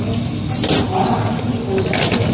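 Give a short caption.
Plastic packet of custard powder crinkling and crackling as it is handled and snipped open with scissors, in a string of sharp, separate clicks and crackles.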